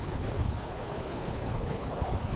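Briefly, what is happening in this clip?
Traffic noise on a wet street, heard from a moving ride: a steady low rumble with wind fluttering on the microphone.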